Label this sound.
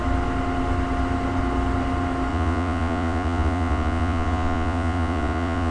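hum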